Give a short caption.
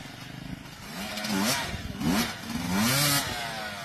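Ram pickup's engine revving with rising pitch.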